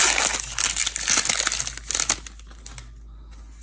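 Magic: The Gathering booster pack's foil wrapper crinkling as it is torn open by hand. The crinkling stops a little over two seconds in, followed by a few soft ticks.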